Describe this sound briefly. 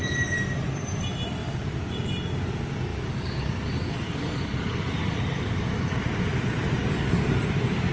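Steady low rumble of road traffic.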